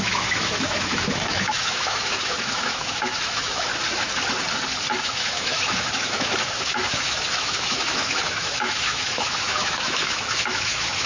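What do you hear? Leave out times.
Spatula stirring fried rice in a hot wok.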